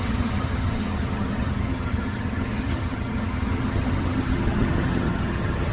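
Dennis Eagle Elite refuse truck being driven, heard from inside the cab: a steady low engine rumble with a constant hum.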